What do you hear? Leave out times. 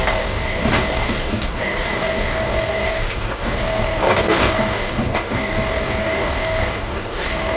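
Wide-format inkjet printer running.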